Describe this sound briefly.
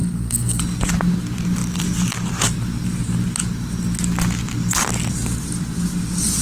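Footsteps through grass and weeds: irregular sharp clicks and short crackling rustles as a leashed Shiba Inu and its walker move about, over a faint steady low hum.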